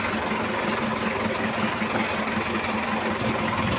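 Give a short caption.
Forklift engine running steadily as the forklift drives along.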